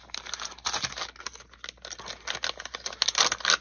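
Plastic soft-plastic bait bag crinkling as it is handled and opened, in irregular clusters of crackles that grow busier near the end.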